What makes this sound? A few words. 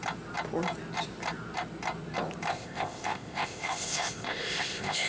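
ticking clock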